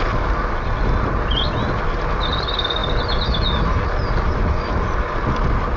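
Steady rumbling wind buffeting the microphone and tyre noise of a bicycle rolling along tarmac, with a short bird chirp and trill about one and a half to three seconds in.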